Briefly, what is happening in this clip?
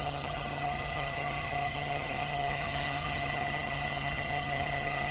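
Frigidaire Meter-Miser rotary compressor of a 1942 Coldwall refrigerator running steadily: a low, even hum with a thin steady whine over it.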